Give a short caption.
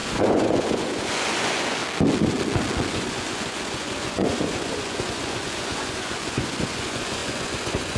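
Consumer fireworks going off in quick succession.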